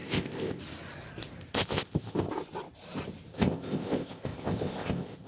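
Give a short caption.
Handling noise on a phone's microphone: irregular rubbing and scraping as the phone is moved and cloth brushes against it.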